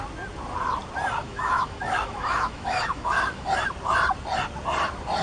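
Muscovy ducks calling: a rapid, regular run of short, harsh calls, about three a second, starting about half a second in.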